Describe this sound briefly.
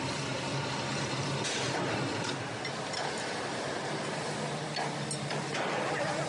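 Heavy steel hoist chains clanking and metal castings knocking as they are rigged and lifted on a crane hook, over the steady hum of a running machine.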